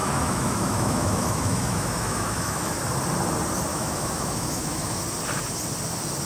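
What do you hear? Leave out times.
A steady, high-pitched chorus of insects droning without a break, with a few faint ticks here and there.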